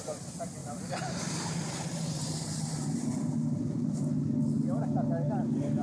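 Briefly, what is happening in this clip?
Surf washing on the beach with wind buffeting the microphone, in slow swells.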